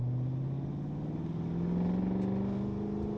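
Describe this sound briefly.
Stage 2 tuned Audi RS6's twin-turbo 4.0-litre V8 with a Milltek exhaust, heard from inside the cabin under hard acceleration.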